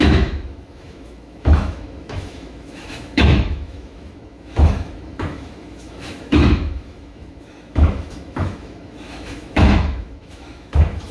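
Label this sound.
box jumps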